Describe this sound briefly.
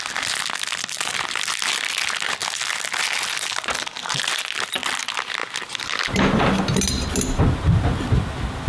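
Cordless drill driving screws through hinges into rough-sawn wooden boards.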